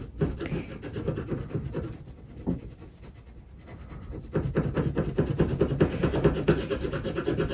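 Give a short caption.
Yellow coloured pencil scribbling rapidly back and forth on paper while colouring in an area.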